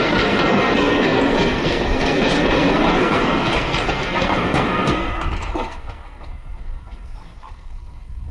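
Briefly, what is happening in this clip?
Steam train hauled by Bulleid Pacific 34053 Sir Keith Park passing close by, its wheels clicking rapidly over the rail joints.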